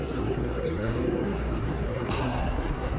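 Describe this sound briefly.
Small birds chirping in short, scattered calls over a steady low background rumble.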